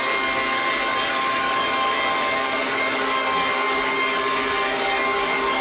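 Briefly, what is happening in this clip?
A steady machine hum of several fixed tones, unchanging in pitch and level.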